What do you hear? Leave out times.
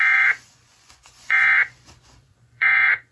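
EAS end-of-message code.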